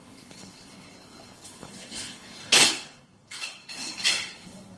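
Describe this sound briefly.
Metal kitchenware clattering and clinking: pots, bowls and utensils knocking together.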